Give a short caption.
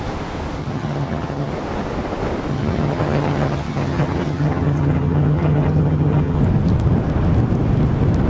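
Strong storm wind buffeting the microphone, with heavy surf beneath it.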